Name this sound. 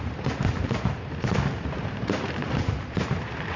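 fireworks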